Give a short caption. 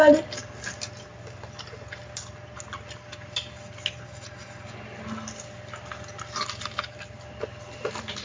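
Boiled corn on the cob being bitten and chewed: faint, scattered small clicks as the kernels are eaten off the cob.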